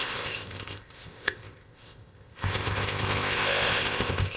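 Longarm quilting machine stitching along a circle ruler in two runs: it stops about a second in, with a single click in the pause, then runs again from about three seconds in until shortly before the end.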